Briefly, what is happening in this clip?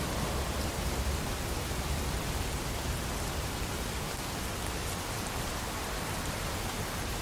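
Steady heavy rain of a thunderstorm falling on hard surfaces.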